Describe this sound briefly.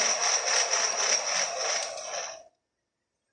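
Machine tool cutting the teeth of a steel gear blank.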